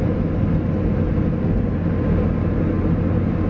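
Steady drone of tyres and engine heard from inside a car cruising at highway speed.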